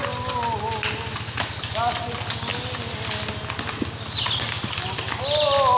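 Horses' hooves clopping irregularly as several horses walk along a dirt path, with a person's voice heard at times and a few short bird chirps near the end.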